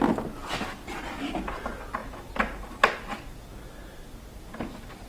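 Light handling noises from a car door panel and its wiring being fitted: scattered rustles and small clicks, with two sharper clicks a little past the middle.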